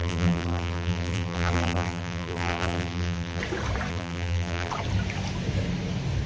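Muddy floodwater sloshing and lapping in a flooded yard, with a low steady hum underneath.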